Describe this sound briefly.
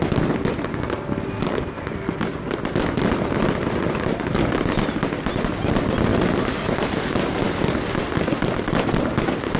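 Fireworks and firecrackers going off all around in a dense, continuous barrage.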